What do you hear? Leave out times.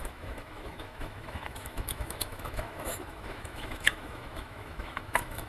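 Close-miked eating of soupy curry instant noodles: chewing and mouth clicks, with wooden utensils tapping the bowl and each other.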